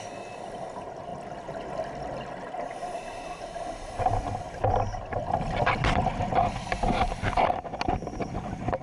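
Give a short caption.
Scuba regulator exhalations heard underwater through the camera's housing.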